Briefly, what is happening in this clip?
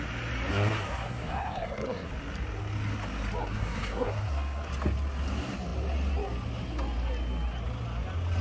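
Engine of a modified off-road 4x4 revving under heavy load, its low rumble swelling and dropping as it claws up a steep dirt mound, with spectators' voices and shouts over it.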